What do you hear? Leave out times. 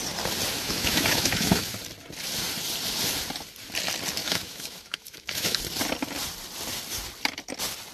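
Plastic carrier bags crinkling and rustling as rubbish is rummaged through by hand, in irregular bursts with a few short pauses.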